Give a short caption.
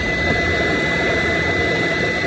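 Hot air gun blowing steadily over a small circuit board to reflow the solder under its surface-mount parts, a continuous rush of air with a steady high whine.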